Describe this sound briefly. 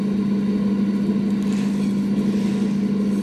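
A steady low hum.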